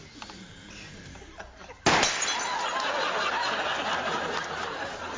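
A single pistol shot about two seconds in, with the light bulb shattering, followed by sustained studio audience laughter.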